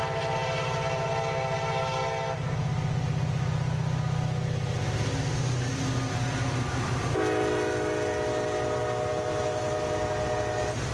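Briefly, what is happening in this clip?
Freight locomotive's multi-chime air horn sounding four blasts, long, long, short, long: the standard grade-crossing signal.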